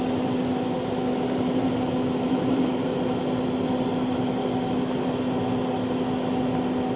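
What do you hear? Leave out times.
Cooling fan of a Coors Light beer dispenser refrigerator running behind its vented grille: a steady mechanical hum with one strong low tone over an even whir.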